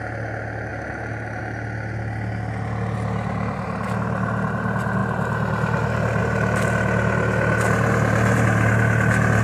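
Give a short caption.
Farm tractor's diesel engine running as it drives up the track toward the listener, growing steadily louder as it approaches.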